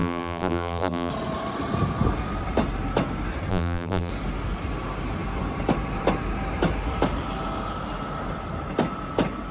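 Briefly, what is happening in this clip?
Class 150 Sprinter diesel multiple units on the rails.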